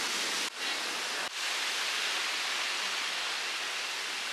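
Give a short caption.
Waterfall and rocky stream rushing: a steady hiss of falling water.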